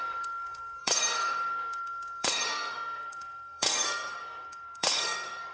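Glock 19 9mm pistol shots striking a steel plate, four shots a little over a second apart, each followed by the plate ringing at one steady pitch that fades slowly until the next hit. At the start the plate is still ringing from a hit just before.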